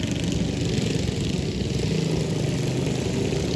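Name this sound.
mini bike engine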